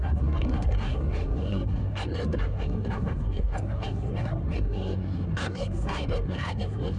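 A woman talking inside a moving car over a loud, steady low rumble of road and engine noise in the cabin.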